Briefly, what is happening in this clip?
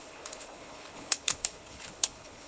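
Scattered, irregular sharp clicks and snaps of a Wiko View 2's middle frame clips being pried loose with a thin tool around the phone's edge, over a faint steady hum.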